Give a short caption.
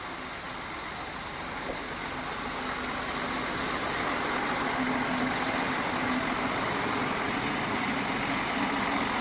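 DB Class 641 diesel railcar running past.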